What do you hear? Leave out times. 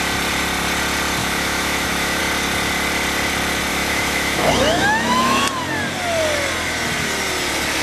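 Ryobi RYi1000 inverter generator's small engine running steadily under light load.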